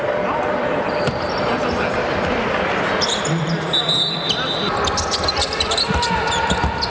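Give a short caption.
Basketball dribbling on a hardwood court.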